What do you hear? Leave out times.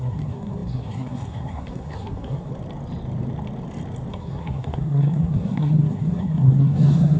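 City street ambience.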